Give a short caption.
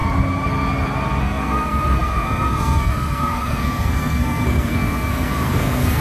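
Fire engine sirens sounding. A long wailing tone holds its pitch, sagging and recovering slowly several times.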